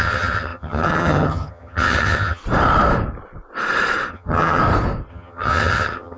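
A person breathing hard and fast, about one loud in- or out-breath every second, out of breath just after a motorcycle crash.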